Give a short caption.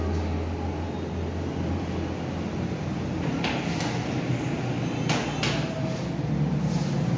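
A steady low hum, with a few short knocks and taps scattered through it.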